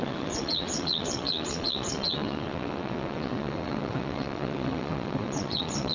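A small songbird singing a quick run of five high chirps, each a short downward slide, then after a pause a second run of four, over steady background noise.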